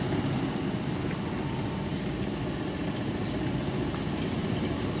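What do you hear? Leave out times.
Steady high-pitched drone of a summer cicada chorus, even and unbroken, with a faint low hum underneath.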